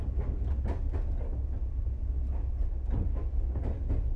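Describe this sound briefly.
Onboard running sound of a JR 415 series electric multiple unit: a loud, steady rumble from the wheels and running gear, with clicks as the wheels pass over rail joints.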